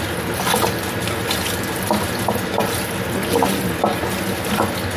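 Raw chicken thighs being mixed by hand in a glass bowl: irregular short wet squelches and slaps, about eight in five seconds, the loudest near the end.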